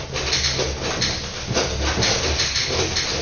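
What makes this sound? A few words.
Galton board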